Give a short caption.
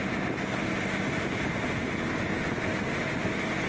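Sonalika DI-50 RX tractor's diesel engine running steadily while driving on the road.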